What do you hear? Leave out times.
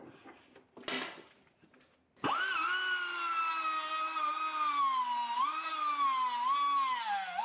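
Cutoff wheel grinding down a rusted sway bar end link stud to make it flush with the suspension arm. After a few clanks as the tool is set in place.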